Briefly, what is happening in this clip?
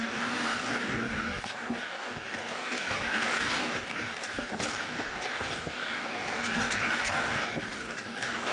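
Electric mountain bike ridden along a dirt trail and across a wooden ladder bridge: continuous riding noise of tyres rolling over the wooden slats and dirt, with scattered knocks.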